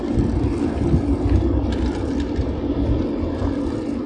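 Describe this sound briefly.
City street ambience: a steady wash of motor traffic with a low hum and scattered faint clicks.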